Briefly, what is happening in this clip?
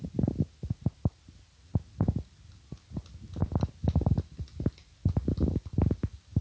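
Irregular low thumps and rumble on the microphone.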